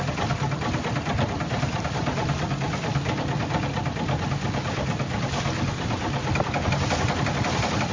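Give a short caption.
A small steam launch's engine running steadily with a fast, even mechanical beat.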